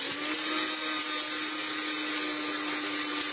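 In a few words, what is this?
blender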